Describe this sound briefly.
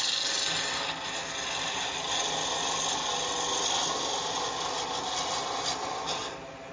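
Gouge cutting a cocobolo pen blank spinning on a Jet JWL-1221VS lathe: a steady scraping hiss as shavings peel off the wood.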